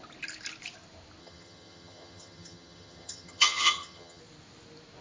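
Water squelching and dripping as a handful of soaked grated potato is squeezed out over a steel bowl of water, in a few short bursts. The loudest burst comes about two-thirds through and carries a brief metallic ring.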